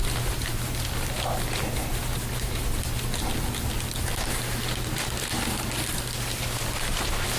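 Hands pressing and sliding over the skin of a bare back in a deep-tissue massage: irregular soft rubbing with scattered crackling clicks, and a low thump right at the start.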